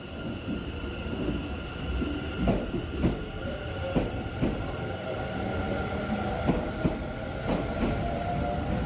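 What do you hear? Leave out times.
Hanshin electric train pulling out and passing close by, its motors' whine rising in pitch as it gathers speed. Its wheels clack over rail joints as the cars go past, and the sound grows louder through the passage.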